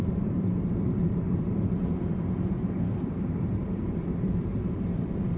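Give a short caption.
Steady low rumbling hum with no changes or separate events, a constant mechanical-sounding background noise.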